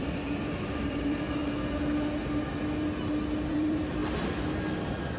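A Berlin S-Bahn class 481/482 electric train standing at the platform with its doors open, giving off a steady hum with one clear tone that stops a little after four and a half seconds in. A short hiss comes about four seconds in.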